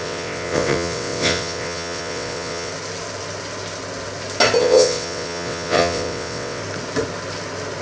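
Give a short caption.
Metal kitchenware clattering.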